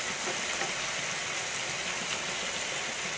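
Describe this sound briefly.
Masala-coated fish pieces sizzling steadily in hot coconut oil in a kadai, with an even frying hiss.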